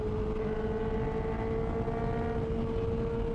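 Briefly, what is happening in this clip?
Kawasaki ZX-10R inline-four engine at highway speed, heard from the rider's seat with heavy wind noise.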